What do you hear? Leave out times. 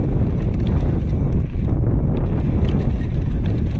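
Mountain bike descending a dirt forest trail: steady wind rush on the microphone with tyre rumble, and scattered knocks and rattles from the bike over bumps.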